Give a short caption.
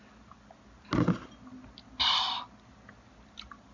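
A drinking glass set down on a desk with one sharp, loud knock.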